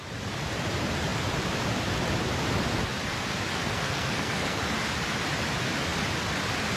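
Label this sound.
waterfall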